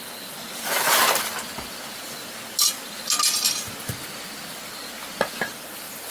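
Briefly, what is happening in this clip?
A few sharp, light clinks and knocks of small hard objects being handled.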